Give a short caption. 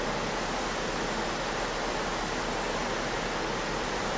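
Steady rushing and churning of a ship's wake behind the stern, an even wash of water noise that never swells or breaks, with a constant low rumble beneath it.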